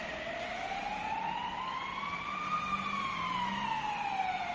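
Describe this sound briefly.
Emergency sirens in three stretches.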